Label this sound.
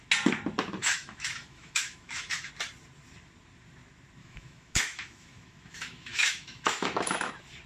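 airsoft rifle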